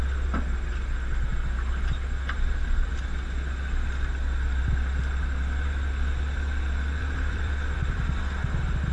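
Vintage Dodge Power Wagon running on a trail ride, a steady low engine drone with a few light knocks and rattles.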